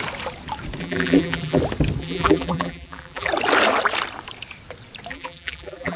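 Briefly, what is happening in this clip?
Kayak paddle strokes.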